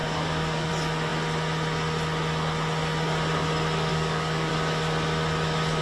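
Steady mechanical hum of a running motor: an even low drone with a few faint steady tones above it and a soft hiss.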